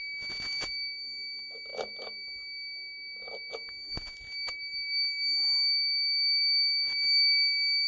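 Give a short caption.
Luminous Electra 865 home inverter's warning buzzer sounding one continuous high-pitched tone, a fault alarm, with its red fault lights lit. Scattered knocks and rattles come from the unit being handled.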